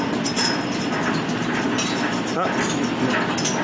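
Two kittens play-fighting in loose straw: steady rustling and scuffling of the straw, with a short vocal sound about two and a half seconds in.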